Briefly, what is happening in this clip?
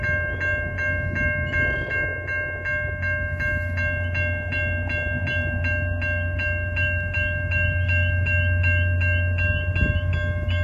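Railway level-crossing warning bell ringing in quick, even strokes, over the low rumble of a passenger train's cars rolling past the crossing and away.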